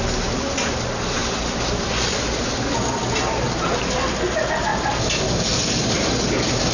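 Food frying in hot oil: a steady sizzle, with a few sharp clicks scattered through it and a louder stretch near the end.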